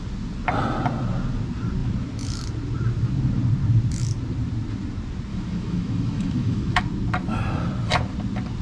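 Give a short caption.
Socket ratchet backing out a 7/16 nut: a few scattered clicks.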